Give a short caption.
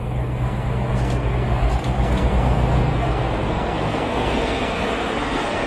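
Diesel freight train approaching: the low drone of a Class 66 locomotive's engine with a rising rumble of wheels on rail.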